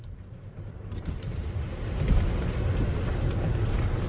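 Car cabin noise while driving: a low engine and tyre rumble with road hiss, growing louder over the first two seconds or so.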